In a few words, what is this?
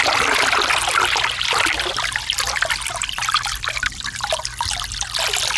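water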